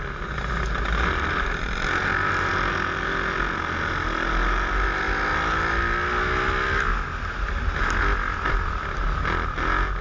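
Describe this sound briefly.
Twin-engine dirt kart running at racing speed, heard from onboard. The engine pitch climbs under acceleration and drops as the driver lifts for corners, several times over.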